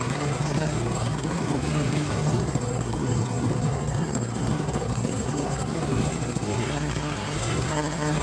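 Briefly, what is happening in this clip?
F450 quadcopter's brushless motors and propellers running steadily in flight, heard from a camera strapped to the frame: a loud, even propeller hum with a thin, constant high whine above it.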